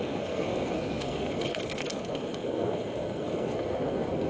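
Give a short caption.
Mountain bike ridden over a sandy dirt trail.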